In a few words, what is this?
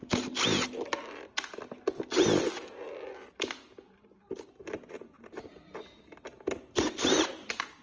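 impact driver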